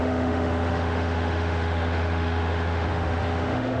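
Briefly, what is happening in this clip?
Paramotor engine and propeller running steadily under power in a climb, its pitch holding level throughout.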